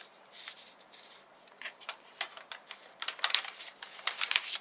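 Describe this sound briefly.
Origami paper being folded in half, creased and opened out by hand.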